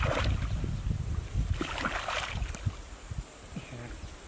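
Muddy water sloshing and splashing as a man wades and gropes by hand through flooded grass in the shallows, in a few splashy spells that grow quieter near the end.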